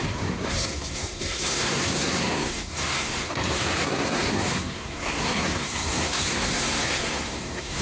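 Clear plastic bags and bubble wrap rustling and crinkling in swells as a gloved hand rummages through them in a dumpster.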